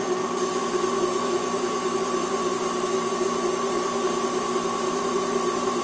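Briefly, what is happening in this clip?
Small pen-turning lathe running steadily with a constant motor whine and hum while a paper towel buffs a shellac friction finish on the spinning white oak pen blank.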